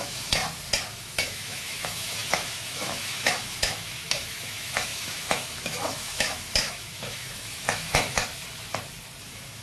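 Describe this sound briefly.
Steel ladle scraping and clacking against a kadai (wok) as fish and onion-tomato masala are stirred and sizzle in hot oil, cooking down until soft.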